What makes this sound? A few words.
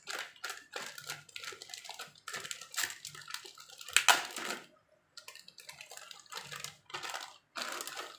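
plastic bag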